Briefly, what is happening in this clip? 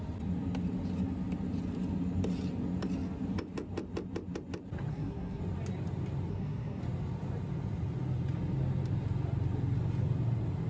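Street ambience dominated by a steady low rumble of road traffic.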